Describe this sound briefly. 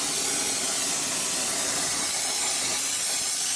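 Gas brazing torch flame hissing steadily as it heats a crack in a cast iron plane body and melts flux-coated brass brazing rod into it.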